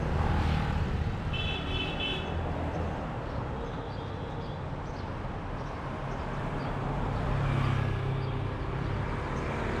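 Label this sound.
traffic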